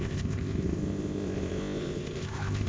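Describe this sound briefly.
250 cc enduro motorcycle engine running under way, its revs rising and falling again and again with the throttle. It is held in first gear because the gear-shift lever is broken.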